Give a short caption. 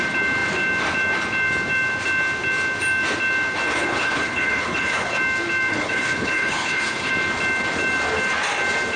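BNSF freight train's covered hopper cars and gondolas rolling past, a steady rumble with irregular clicks of wheels over the rail joints. A steady high-pitched whine of a few tones is held throughout.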